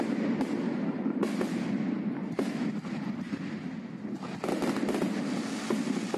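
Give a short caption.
Fireworks display going off as a rapid barrage of bangs and crackling bursts.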